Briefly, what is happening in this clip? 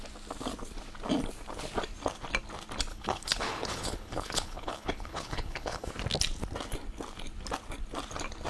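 Mukbang eating sounds: biting into and chewing large soft steamed dumplings, a dense, uneven run of small mouth clicks and smacks.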